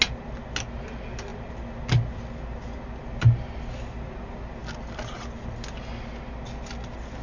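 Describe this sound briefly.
Trading cards being handled and sorted: scattered light clicks and taps.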